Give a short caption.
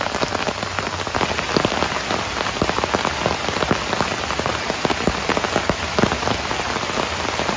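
Heavy rain falling steadily, with many sharp drop hits close by.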